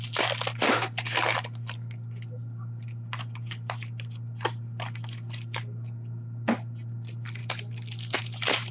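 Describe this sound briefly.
Shiny foil hockey-card pack wrappers being torn open and crinkled in the hands.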